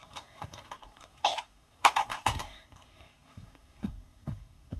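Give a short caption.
Irregular light taps and knocks of toys being handled and bashed together in play.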